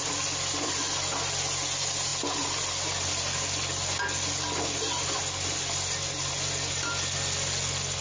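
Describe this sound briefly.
Onions, tomatoes and green chillies sizzling steadily as they fry in hot oil in a metal pot, stirred with a metal spoon that scrapes and clinks against the pot a few times.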